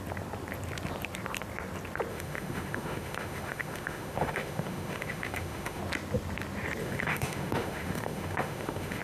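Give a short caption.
A cat eating dry kibble: irregular crunching and chewing, with a few crunches much louder than the rest.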